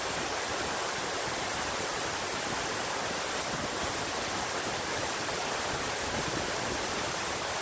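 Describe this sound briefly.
Steady, unbroken rush of water from the falls and streams around Chōon Falls.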